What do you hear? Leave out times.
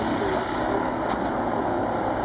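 An 08-4x4/4S-RT railway ballast tamping machine working on the track: a steady mechanical din from the machine.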